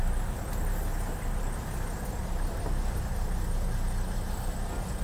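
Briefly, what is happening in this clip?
Safari vehicle's engine running at low revs, a steady low rumble.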